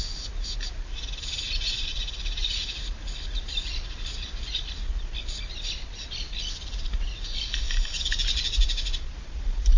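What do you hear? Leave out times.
Aerosol spray-paint can hissing in repeated short bursts as paint goes onto a train wagon, with birds chirping and trilling throughout and low bumps on the microphone.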